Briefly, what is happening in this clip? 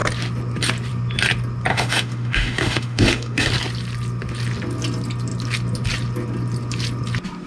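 A metal spoon pressing and scraping wet chopped cucumber relish against a plastic colander over a steel sink, with liquid dripping and many small clicks and knocks.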